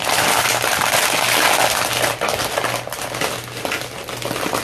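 Plastic film covering a diamond painting canvas crinkling as the canvas is handled and rolled up, busiest for the first couple of seconds and thinning out after about three seconds.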